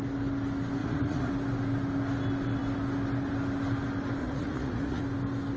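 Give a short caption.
Steady mechanical drone from a supermarket's outdoor machinery: a constant low hum over a rushing noise.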